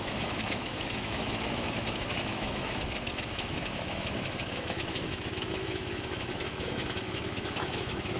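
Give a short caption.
Enduro dirt bike engine running as the bike rides over a rocky trail, revs rising and falling.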